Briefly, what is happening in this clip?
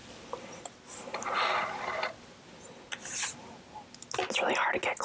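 Soft whispering mixed with the rustling, scraping and clicking of a thin plastic tray of mini mochi ice cream being opened and handled close to the microphone, in irregular bursts with quiet gaps between.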